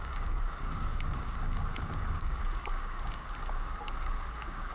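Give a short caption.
Underwater ambience over a shallow rocky seabed as picked up by an action camera in its housing: a faint steady crackle of scattered clicks over a constant hiss.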